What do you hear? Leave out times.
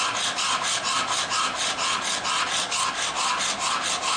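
A steel blade rubbed back and forth flat on a wet DMT diamond stone in rapid, even scraping strokes, flattening and brightening the blade's back.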